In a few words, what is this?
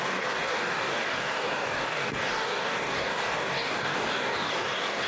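bird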